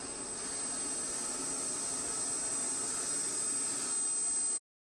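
Model aircraft motor running with a steady high whine over a rushing noise, slowly getting louder, then cut off abruptly near the end.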